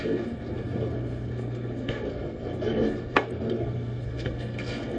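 Spinach cooking in a metal saucepan, stirred with a utensil: soft scraping and light clicks against the pot, with one sharper clink about three and a half seconds in, over a steady low hum.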